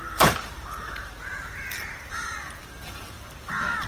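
A knife chops once, sharply, through a tuna head on a plastic cutting board about half a second in. Crows caw faintly in the background.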